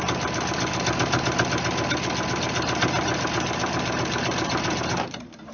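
Baby Lock sewing machine with a walking foot stitching a straight quilting line through fabric and batting, running steadily and then stopping about four and a half seconds in.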